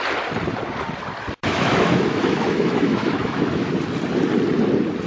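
Wind buffeting the microphone over breaking surf, a steady rushing noise with a brief gap about one and a half seconds in, after which the low rumble is heavier.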